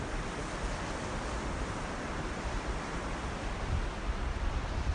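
Ocean surf breaking and washing up a flat sandy beach, a steady rush, with wind rumbling on the microphone.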